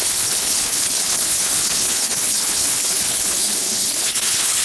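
Pork skewers sizzling on a hot round cast-iron griddle pan: a loud, steady hiss flecked with fine crackles.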